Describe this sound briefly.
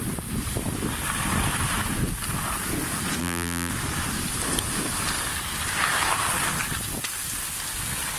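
Wind buffeting a handheld smartphone's microphone while skiing downhill, a continuous low rumble, with the hiss and scrape of skis on packed snow swelling and fading with the turns.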